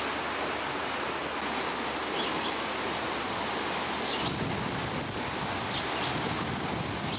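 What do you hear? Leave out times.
Steady rushing noise of a fast-flowing flooded river.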